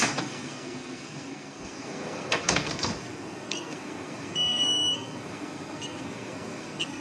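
Haas CNC mill control panel beeping as its keys are pressed: several short beeps and one longer beep about four and a half seconds in, with a quick double beep near the end, over the machine's steady hum. At the very start, a short hiss as the tool holder is seated in the spindle.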